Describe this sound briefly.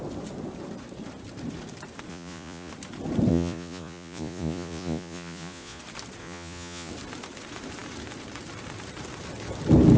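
Steady rain falling through a thunderstorm, with several low rolls of thunder swelling and dying away.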